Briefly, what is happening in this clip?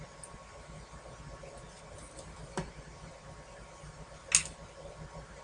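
Steady faint room hum with a few sharp taps of small tools or objects on a tabletop.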